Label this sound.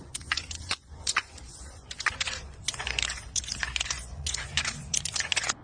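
spray can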